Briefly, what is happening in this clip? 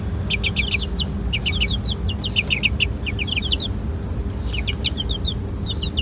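Several young chicks peeping in quick runs of short, high, falling notes, over a steady low hum.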